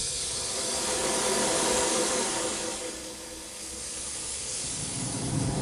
space breathing
This is one of my breakbeats put through Paul's Extreme Soundstretch ! End result sounds like outer space stuff, kinda edge to it, put your own effects on this, for use in all kinds of your creative projects. Hope you enjoy :)
aliens, equipment, alien, suit, canyon, inhale, vocal, human, air, gravity, prison, exploration, cave, voice, astronaut, horror, chamber, oxygen, breathing, torture, reverb, space, explore, breath, outer, exploring, exhale, gasp